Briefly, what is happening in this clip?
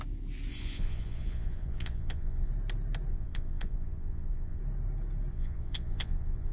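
2017 Audi Q7 3.0T with its 3.0-litre V6 on the move.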